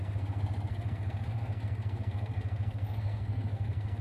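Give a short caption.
Motorcycle engine of a tricycle (motorcycle with sidecar) running steadily, heard from inside the sidecar while riding, with a low hum.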